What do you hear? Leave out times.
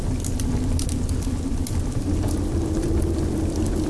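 Steady low winter wind rumble with a wood fire crackling now and then.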